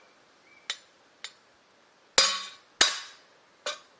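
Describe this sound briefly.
Sharp clinks and knocks of fired clay bricks against a homemade welded steel brick cutter as bricks are set in and split. The knocks come singly.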